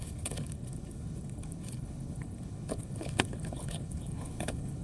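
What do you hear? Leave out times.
Scattered small clicks and taps of hands handling gear in a small wooden boat, over a steady low rumble.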